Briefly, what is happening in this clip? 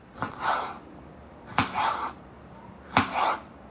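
Kitchen knife slicing a red bell pepper on a cutting board.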